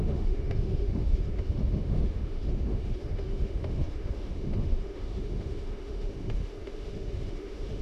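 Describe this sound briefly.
Wind buffeting the microphone of a camera on a moving bicycle, with the rumble of the tyres on the road and a steady hum.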